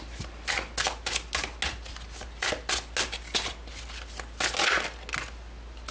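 A tarot deck being shuffled by hand: quick runs of cards slapping and flicking against each other, in several short spells with brief pauses between, the loudest near the end.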